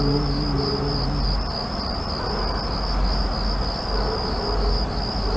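Crickets chirping in a steady, high, slightly pulsing trill, the night-time ambience of an outdoor scene.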